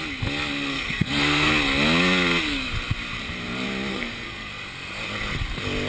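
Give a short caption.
Dirt bike engine revving up and down repeatedly as the rider works the throttle along a rough track, with a few sharp knocks from the bumps.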